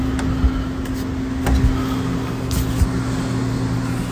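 Steady low hum of a running machine or appliance, with a few faint clicks and knocks.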